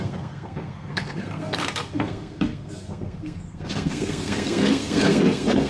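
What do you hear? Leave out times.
Bathroom sink tap running over hands being washed, in two spells.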